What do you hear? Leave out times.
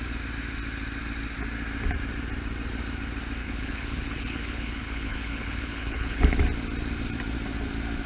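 Yamaha R6 sport bike's inline-four engine, heard from the rider's camera, running in city traffic, its pitch rising and falling as it speeds up and slows. Occasional short knocks and scrapes.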